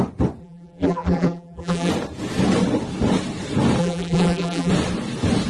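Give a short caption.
Cups being shuffled and slid quickly over the top of a cardboard box: a fast run of taps and scrapes.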